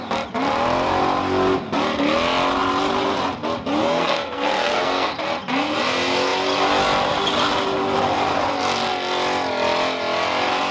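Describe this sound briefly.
Ford XB Falcon's supercharged big-block V8 revving hard through a burnout, its pitch climbing and falling back again and again, with a few brief drops in level. The spinning tyres add noise underneath.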